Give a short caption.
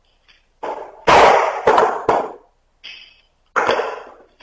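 A knife being batoned into a piece of wood: about six loud, irregularly spaced blows of a wooden stick on the knife's spine as the wood is split.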